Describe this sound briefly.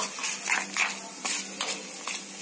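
A spoon stirring and scraping in a metal cooking pot, making irregular light clicks and taps.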